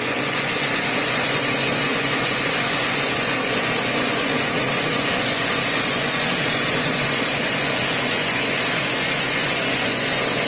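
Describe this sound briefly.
Solomatic underground longhole drill rig running.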